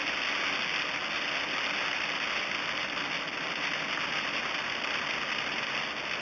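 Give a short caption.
Heavy rain drumming on a moving car's roof and windshield, heard inside the cabin, over the hiss of tyres on the wet road. The rain swells and eases a little.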